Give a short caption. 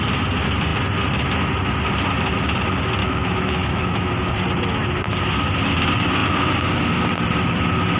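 Intercity bus running at highway speed, heard from the driver's cab: a steady low engine drone with road and tyre noise.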